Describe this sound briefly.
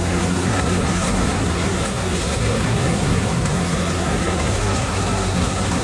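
Fishing boat's engine running steadily while a deck winch hauls a rope in around its turning drum; the drone holds a constant level, its pitch wavering slightly.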